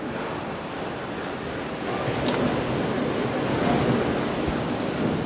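Sea surf washing in, one wave swelling louder about halfway through and then easing off, with some wind on the microphone.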